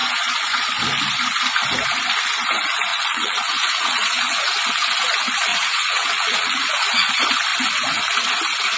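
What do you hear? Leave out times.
Water running and pouring steadily in an even rush, with a few faint brief high calls over it.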